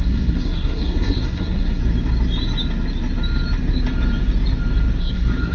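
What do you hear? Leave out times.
Heavy diesel earthmoving machinery running steadily, led by a Shantui crawler bulldozer's engine with the clatter and squeal of its steel tracks.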